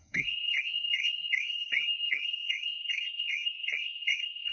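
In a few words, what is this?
car alarm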